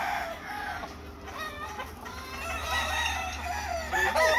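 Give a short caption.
Gamecocks crowing and clucking.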